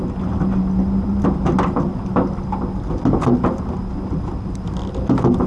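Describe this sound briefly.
Scattered clicks and knocks of hand tools and wires being worked at an air conditioner's electrical box.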